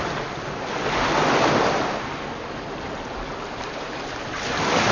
津沙村, Nangan Township - Sound of the waves
At the beach, Sound of the waves
Zoom H6 +Rode NT4